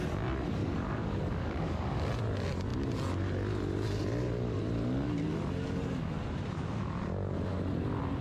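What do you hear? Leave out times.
Several dirt bike engines revving in a racing pack. Their pitch rises and falls over and over with the throttle, and the nearest engine is the loudest.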